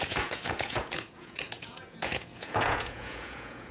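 A deck of tarot cards being shuffled by hand: a quick run of light clicks as the cards slip and tap together, thinning out after about a second, then one louder tap and a soft rustle near the end.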